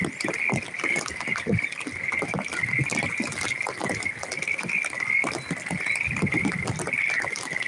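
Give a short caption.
A steady chorus of frogs calling, a continuous high trilling hum. Irregular taps of rain drops are heard throughout.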